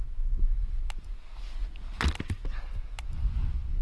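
A hatchet strikes wood once, sharply, about two seconds in, with a few lighter knocks and taps around it.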